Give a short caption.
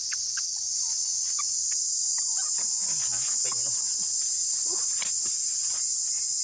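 Steady, high-pitched drone of an insect chorus.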